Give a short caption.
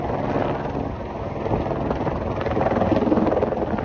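Helicopter flying overhead.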